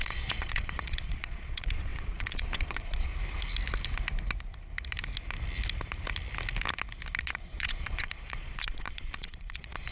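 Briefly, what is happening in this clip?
Trolling reel being cranked while reeling in a hooked fish: a dense, rapid clicking from the reel that runs on with short pauses. A steady low rumble sits underneath.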